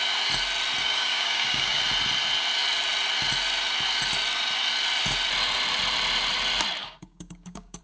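Electric hand mixer running at a steady whine, its beaters whipping egg whites and sugar into meringue in a glass bowl. It is switched off a little over six and a half seconds in, leaving a few faint clicks as the meringue reaches stiff peaks.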